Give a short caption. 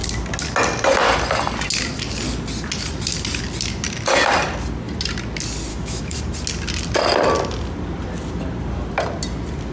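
Aerosol spray paint cans.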